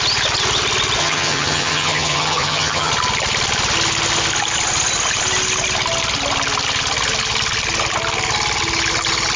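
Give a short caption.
A small motor runs steadily with an even buzzing hum, driving a miniature water pump as water pours into a tank.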